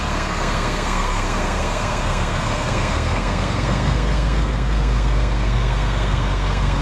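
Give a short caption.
Concrete mixer truck's diesel engine running steadily, a loud low hum that does not let up.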